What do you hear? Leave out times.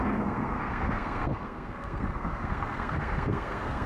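Airbus A320-233's IAE V2500 jet engines during the landing roll-out just after touchdown.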